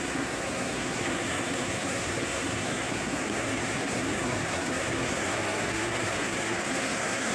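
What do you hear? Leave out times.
Water gushing from a burst drinking-water main: a tall jet shooting up and crashing back down onto earth and gravel, making a steady rushing noise.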